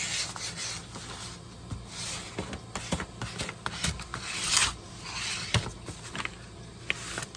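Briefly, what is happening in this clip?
Hands rubbing and smoothing a sheet of paper over a board, giving dry rustling and scraping strokes.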